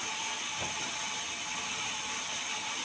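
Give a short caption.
Large sawmill band saw running with a steady, loud, high-pitched hiss as it cuts a sengon log into boards.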